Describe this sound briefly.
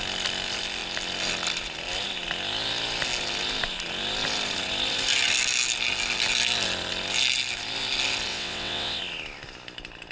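Echo two-stroke string trimmer running under throttle, its engine pitch rising and falling as it works.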